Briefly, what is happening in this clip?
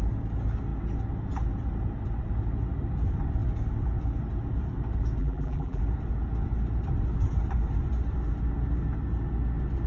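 Car driving at road speed, its engine and tyre rumble heard from inside the cabin as a steady low drone.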